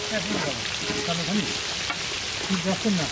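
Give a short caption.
Pieces of black pomfret deep-frying in hot oil in a large karahi: a steady, dense sizzle.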